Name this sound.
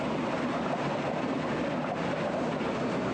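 diesel railcar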